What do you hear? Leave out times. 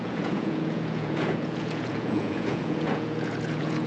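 Wind buffeting the microphone and choppy water lapping against a kayak hull, over a steady low hum.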